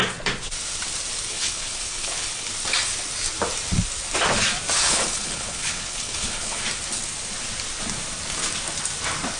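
Corn tortillas cooking over a wood fire: a steady sizzling hiss with scattered crackles and pops, and one dull knock about three and a half seconds in.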